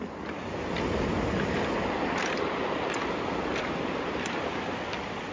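Surf washing up a cobble beach: a steady rushing wash that swells about half a second in and slowly eases. Sharp clicks of rounded stones knocking together are scattered through it.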